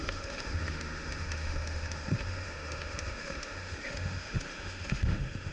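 Underwater ambience over a coral reef, heard through the camera's underwater housing: a steady crackle of many faint clicks over a low rumble, with a faint steady hum beneath.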